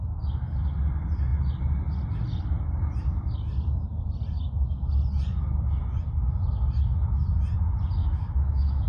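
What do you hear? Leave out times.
Small birds chirping in a quick, continuous stream of short notes.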